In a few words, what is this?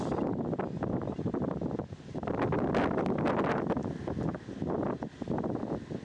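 horn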